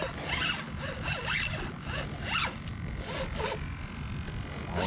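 Spinning fishing reel cranked by hand to reel in line, a soft whir that repeats with each turn of the handle.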